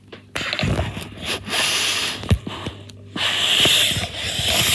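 Irregular scraping and rustling of a handheld phone camera being moved and rubbed close against the tank, with one sharp click about two and a half seconds in and a longer stretch of scraping near the end.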